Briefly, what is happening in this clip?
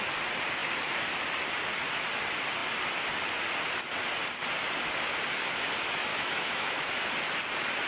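Heavy rain falling steadily on rainforest foliage, a dense, even hiss.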